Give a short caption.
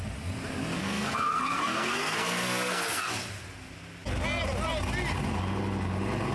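Loud car engines revving and accelerating hard, pitch rising as they pull.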